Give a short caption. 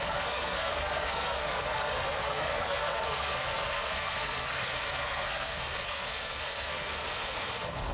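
A firework spraying a column of sparks.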